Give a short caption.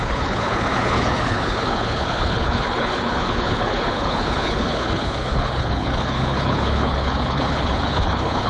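Steady road-traffic noise from a jam of stationary trolleybuses and cars, with a continuous low rumble.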